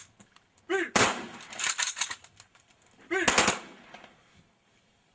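Soldiers' rifles firing a ceremonial salute into the air: a ragged volley of sharp cracks about half a second in and another about three seconds in, each followed by scattered straggling shots.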